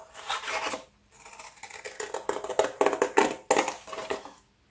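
Scissors cutting through thin cereal-box cardboard: runs of crisp snips in short bursts, broken by two brief pauses.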